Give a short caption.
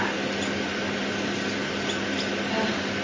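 Kitchen range-hood extractor fan running with a steady hum and rush.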